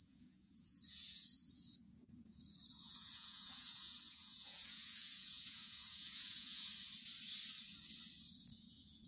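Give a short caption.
Cobra hissing.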